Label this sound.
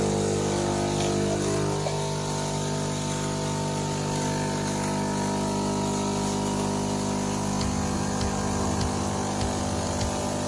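espresso machine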